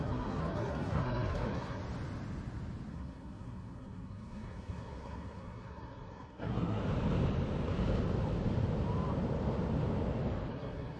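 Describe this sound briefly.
Ocean surf breaking and washing up on a sandy beach, swelling and ebbing.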